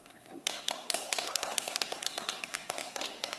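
A few people clapping in scattered, uneven claps, several a second, starting just under a second in.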